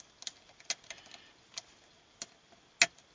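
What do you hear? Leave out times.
Sparse, irregular sharp clicks and taps over near silence, from hands and small tools working on a Lenovo L14 laptop's plastic case.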